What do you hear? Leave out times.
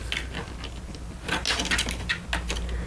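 A cat's claws tapping and scraping against the hard front of a stove as it paws at the door.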